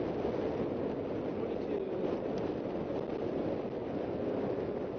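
Steady rushing wind and tyre rumble from riding a bicycle along a paved street, with no breaks or distinct events.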